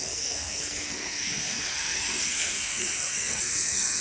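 Water rushing and splashing steadily over rocks into a garden pond, growing louder.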